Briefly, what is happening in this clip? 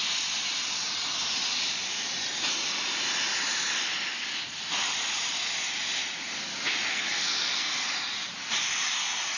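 NZR Ja-class steam locomotive letting off steam in a loud, steady hiss.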